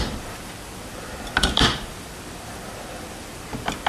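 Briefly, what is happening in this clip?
AA batteries being pressed one by one into the spring-contact battery compartment of a Yale Assure Lock SL keypad deadbolt.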